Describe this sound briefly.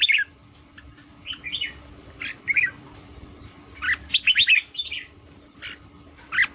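Red-whiskered bulbul singing.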